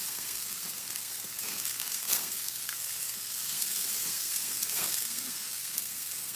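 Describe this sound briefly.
Sausages and shrimp skewers sizzling over an open gas grill, with a few sharp crackles as fat drips from the sausages and flares up in the flames.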